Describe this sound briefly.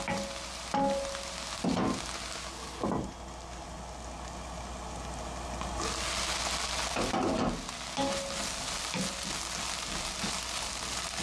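Chopped onions sizzling in a nonstick pan over low heat while a wooden spatula stirs them, with frequent knocks and scrapes of the spatula against the pan.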